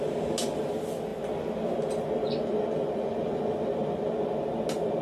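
Hand hammer striking a hot, twisted railroad-spike bottle opener on a steel block, bending a slight curve into it: one blow early, then four quick blows about a third of a second apart near the end, over a steady low hum.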